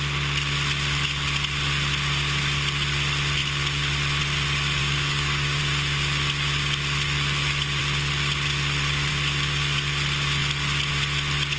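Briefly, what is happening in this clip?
Cessna 172's piston engine and propeller running steadily in cruise flight: a constant deep hum with an even rush of airflow over it.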